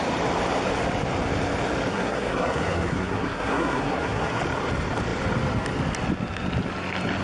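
Wind buffeting the microphone and water washing around a bass boat on open water, a steady rushing noise. A faint low steady hum grows plainer near the end.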